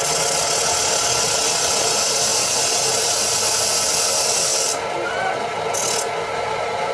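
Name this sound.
machine tool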